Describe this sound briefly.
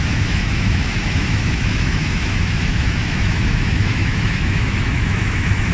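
Steady, loud rush of a waterfall: falling water crashing without a break.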